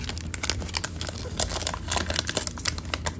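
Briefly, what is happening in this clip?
Foil wrapper of a baseball card pack crinkling as it is peeled open and the cards are pulled out, a dense run of quick crackles.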